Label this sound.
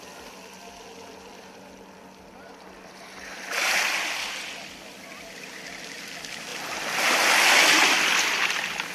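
sea waves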